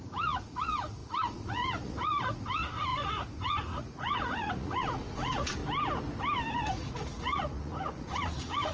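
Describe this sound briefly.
A tiny beagle puppy whimpering and squeaking over and over in short, wavering high-pitched cries.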